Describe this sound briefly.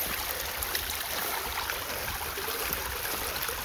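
Irrigation water running along a dirt furrow, a steady rushing trickle, with low wind rumble on the microphone and scattered small ticks.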